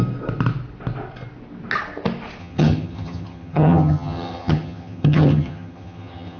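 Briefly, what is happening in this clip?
Scattered knocks, taps and clinks of kitchen things being handled and set down, among them the shaving-foam can.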